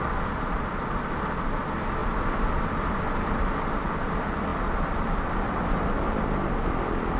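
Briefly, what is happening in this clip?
Steady road noise of a car travelling at highway speed: tyre roar and engine hum with no breaks.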